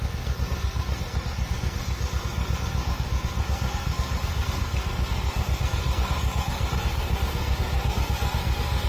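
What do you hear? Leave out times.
1940 John Deere Model A tractor's two-cylinder engine running under way as the tractor drives past, with a rapid, even beat of firing strokes.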